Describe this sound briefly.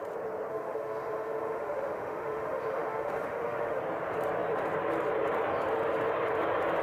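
Tupolev Tu-134A-3 jet airliner's two Soloviev D-30 turbofans at takeoff power as it rolls and climbs out.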